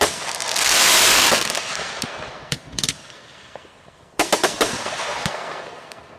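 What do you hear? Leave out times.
Fireworks firing continuously.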